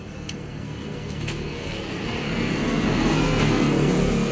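A road vehicle passing by on the street: a noisy rush that swells, is loudest about three to four seconds in, and then starts to fade.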